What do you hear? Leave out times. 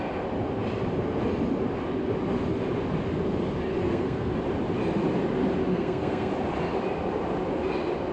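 Moscow Metro 81-717/714-type subway car running at speed through a tunnel, heard from inside the car: a steady loud rumble of wheels and running gear.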